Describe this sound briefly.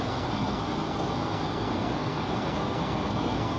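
Diamond DA-42 Twin Star's two propeller engines running steadily: a constant drone, even in level throughout, with a few held tones over a broad rushing noise.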